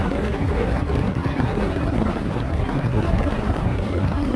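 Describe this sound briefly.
Steady wind rush and low rumble on the microphone of a moving motorcycle, even in level throughout.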